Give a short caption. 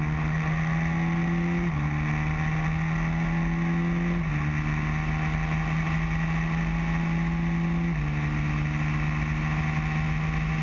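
Racing kart engine running at speed, heard from on board the kart.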